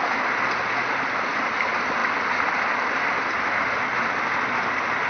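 Snowmelt runoff water flowing, a steady rushing sound.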